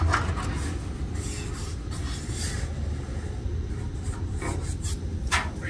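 Sharpie marker scratching faintly on the painted steel bed floor, marking bolt holes through a seat bracket, with a light tap near the end.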